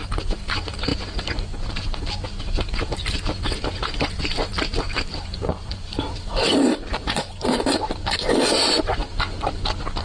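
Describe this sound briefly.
Close-miked eating sounds: steady wet chewing and mouth clicks while a saucy, spicy noodle-like dish is eaten with chopsticks. Seven louder, short slurps stand out.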